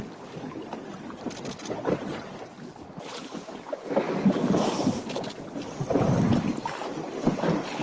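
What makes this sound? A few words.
wind and waves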